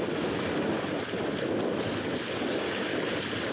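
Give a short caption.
Small waves washing onto a sandy shore.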